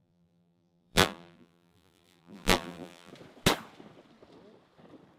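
Three shotgun shots, the first about a second in, then two more roughly a second and a half and a second apart, each trailing off in a short echo. The shots bring down ducks.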